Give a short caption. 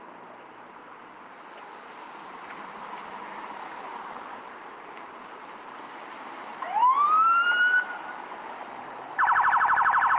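Police cruiser siren blipped over steady street noise.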